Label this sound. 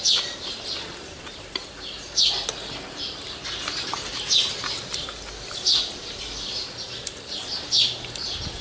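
fork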